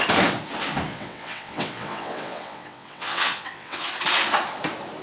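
A kitchen drawer being slid open and shut while a fork is fetched: several short sliding, scraping sounds, the loudest two a little after three and about four seconds in.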